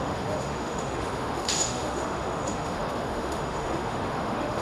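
Steady outdoor background noise of a gathered crowd with distant traffic, with one sharp click a little under two seconds in.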